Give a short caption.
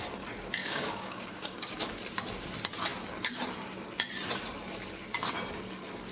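Rice cake, beef and vegetable stir fry sizzling in a hot wok.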